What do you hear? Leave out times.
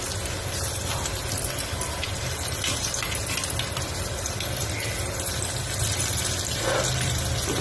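Banana fritter batter deep-frying in a small stainless steel pot of hot oil, a steady sizzle.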